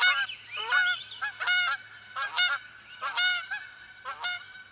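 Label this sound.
goose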